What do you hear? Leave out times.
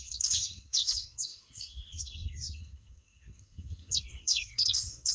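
Saffron finches chirping and singing.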